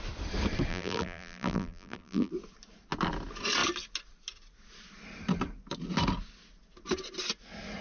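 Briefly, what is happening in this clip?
Handling noise of camp gear: rustling and scraping of clothes and bedding with scattered clicks and knocks as Jetboil stove parts and a flask are picked up and set down.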